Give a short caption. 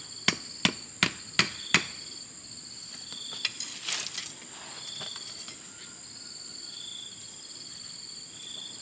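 Insects chirping steadily throughout.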